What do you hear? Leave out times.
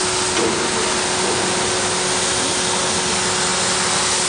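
Ride-on floor scrubber running as it scrubs: a steady motor hum under an even hiss.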